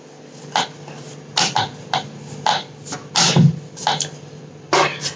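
Wooden rolling pin knocking and clacking on a round wooden rolling board as thick wheat-flour dough is rolled out: a string of sharp, irregular knocks, about two a second, with one heavier knock about three and a half seconds in.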